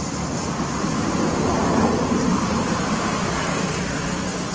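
Steady rushing background noise, a little louder in the middle.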